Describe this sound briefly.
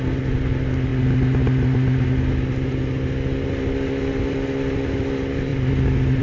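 2009 Honda CBF1000's inline-four engine running at cruising revs, its pitch sliding gently down and up again as the throttle is eased off and reopened.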